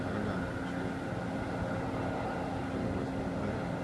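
CNC milling machine cutting Inconel with a coated carbide insert milling cutter under flood coolant: a steady machine drone with a few held tones.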